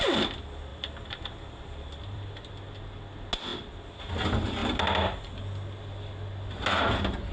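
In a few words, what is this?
air ratchet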